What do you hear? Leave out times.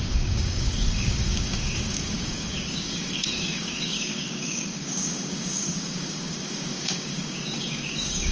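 Open-air ambience on a kayak.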